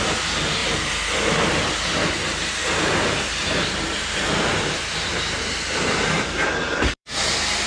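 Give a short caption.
Carpet-cleaning extraction wand running over carpet.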